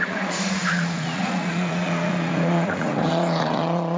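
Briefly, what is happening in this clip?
Audi quattro rally car's turbocharged five-cylinder engine driven hard, its note rising and dropping again and again through the gears.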